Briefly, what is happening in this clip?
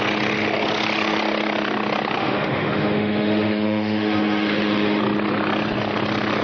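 Hughes 500C helicopter flying low, its turbine and rotors giving a steady drone with several held tones that waver slightly in pitch.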